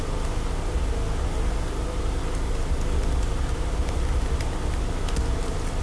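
A few scattered clicks from a computer keyboard over a steady low hum.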